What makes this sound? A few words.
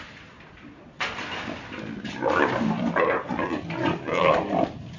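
leopard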